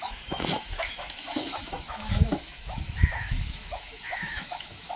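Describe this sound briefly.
Domestic chickens clucking repeatedly.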